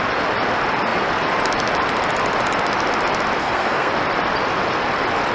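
Steady outdoor hiss picked up by a trail camera's microphone, with a faint, rapid high-pitched ticking trill, about ten ticks a second, starting about one and a half seconds in and lasting about two seconds.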